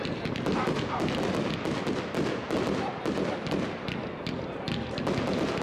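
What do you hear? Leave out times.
Aerial fireworks bursting, many sharp bangs in quick succession throughout.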